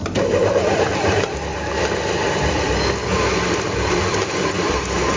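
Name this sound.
stand mixer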